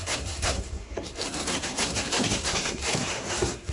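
Knife cutting along a zander's spine while filleting, scraping and crunching through the rib bones in a rapid, irregular run of small clicks.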